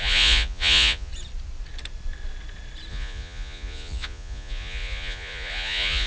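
Small electric motor and drivetrain of a 1/10-scale RC rock crawler whining as the throttle is worked up and down while it crawls over boulders. There are two short scrabbling bursts about half a second in and a few sharp clicks.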